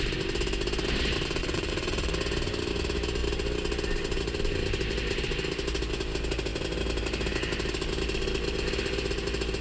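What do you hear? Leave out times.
Honda TRX250R's single-cylinder two-stroke engine revving up and down hard.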